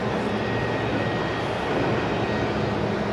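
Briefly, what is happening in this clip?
Steady distant drone of a tugboat's diesel engines working under tow across the harbour.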